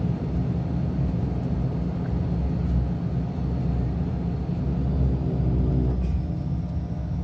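Turboprop engine and propeller running at a steady low drone, heard from inside the cabin beside the propeller, as the aircraft rolls along the runway before takeoff.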